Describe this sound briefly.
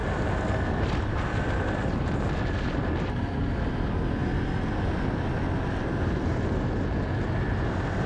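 ATV (quad bike) engine running steadily as the quad is ridden along the beach.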